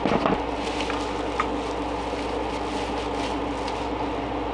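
A few short clicks and rustles of a small boxed item being handled, bunched near the start with one more a little later. Under them is a steady room hum with several held tones.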